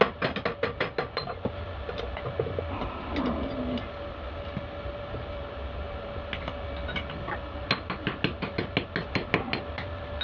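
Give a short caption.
Homemade belt-driven power hammer run in two short test bursts.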